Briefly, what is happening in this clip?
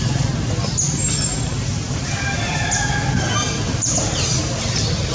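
Birds chirping in short high calls, with a few quick downward-sweeping notes, over a steady low outdoor background hum.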